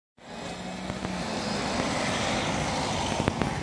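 Outdoor traffic: a motor vehicle passing, heard as a broad rushing sound that builds to its loudest about halfway through, with a few light clicks.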